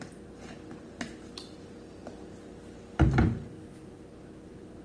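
A plastic sports-drink bottle handled: a few small clicks as its screw cap is twisted shut, then one dull thump about three seconds in as the bottle is set down on the table.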